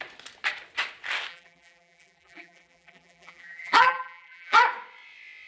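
Small black-and-tan dog barking sharply three times, about a second apart, in the second half, after some quieter short sounds.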